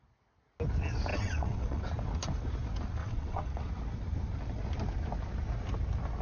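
A car driving slowly, heard from inside with the window open: a steady low rumble of engine, tyres and wind that starts abruptly about half a second in, with scattered small ticks and knocks.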